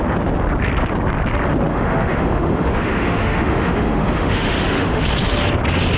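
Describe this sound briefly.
Wind rushing and buffeting over an action camera's microphone, mixed with skis hissing through tracked snow, during a downhill ski run.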